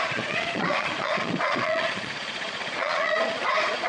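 A dog barking in short, high yelps, about seven in all, in two runs with a short pause between them: excited barking.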